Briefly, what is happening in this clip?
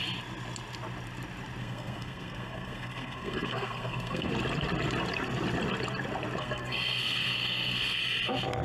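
Scuba diver breathing through a regulator underwater.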